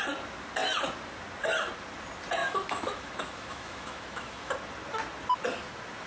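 A man laughing in short breathy bursts, strongest at first and then trailing off into smaller, quicker ones.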